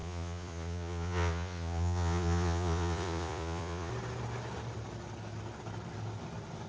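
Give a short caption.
Monster truck engine revving hard and backing off again and again, broken by several loud bangs.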